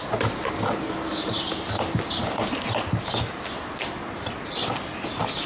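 Small birds chirping over and over in short falling notes, mixed with scattered sharp clicks and taps from peppers being cored and handled in metal bowls.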